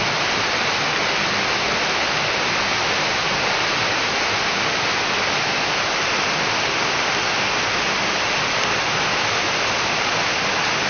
Barrage de Thurins
Au pied du barrage
Thurins, France, November 2010